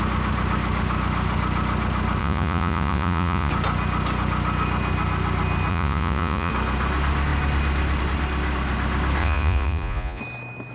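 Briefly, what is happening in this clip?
Car engine idling steadily.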